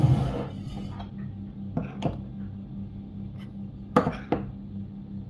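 A metal spoon clinking against a stainless-steel mesh sieve and bowl as flour is spooned into the sieve for sifting. A second of rustling at the start, then a few sharp separate clinks, the loudest about four seconds in.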